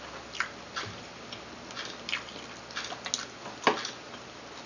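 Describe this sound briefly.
A person chewing a waffle ice cream sandwich close to the microphone: soft, irregular wet mouth clicks and smacks.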